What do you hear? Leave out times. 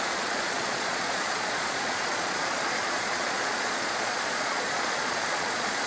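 Steady downpour of rain on palm trees and foliage: an even, unbroken hiss.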